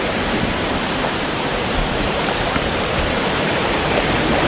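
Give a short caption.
A small moorland stream rushing over and between mossy granite boulders, a steady watery rush that grows gradually louder as it comes closer.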